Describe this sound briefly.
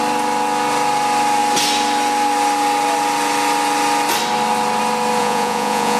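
Hydraulic press running with a steady machine hum while its ram crushes a toy car.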